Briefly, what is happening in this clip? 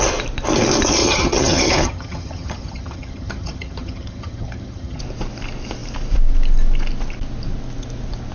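Close-miked eating of perilla-seed kalguksu noodles.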